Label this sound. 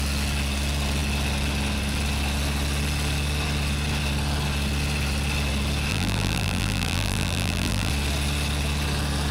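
vehicle engine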